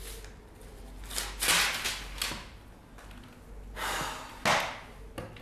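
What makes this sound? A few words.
sigh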